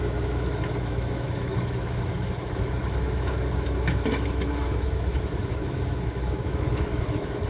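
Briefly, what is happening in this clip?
Diesel engines of a hydraulic excavator and a loaded dump truck running steadily during excavator loading.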